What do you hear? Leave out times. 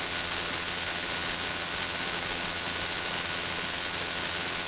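Pure 8383 Hz sine-wave test tone: one high-pitched, unchanging whistle held at a steady level, the kind played to test speakers or shake water and dust out of them.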